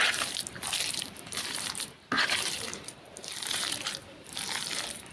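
Raw minced pork momo filling being mixed in a plastic basin: faint, irregular squishing and scraping strokes through the meat, with one sharper stroke about two seconds in.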